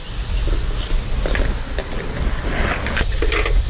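Scattered metallic clicks and scrapes of pliers working a hose clamp at a small-engine carburetor, over a steady low rumble.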